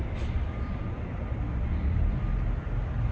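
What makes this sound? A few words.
rumble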